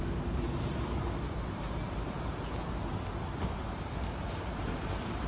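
Mercedes-Benz Citaro city bus driving slowly past at close range, its engine running as a steady low rumble with tyre noise from the wet road.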